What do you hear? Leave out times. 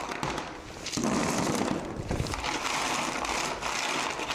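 Small rounded pebbles poured and tipped into a plastic box, clattering against the plastic and against each other in a dense rattle, with several stronger pours along the way.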